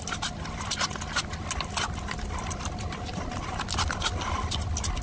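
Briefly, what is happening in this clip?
Close-miked ASMR eating sounds.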